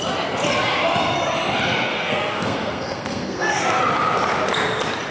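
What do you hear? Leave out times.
Basketball game in a large gym: a basketball bouncing on the hardwood court among the shouts and chatter of players and coaches.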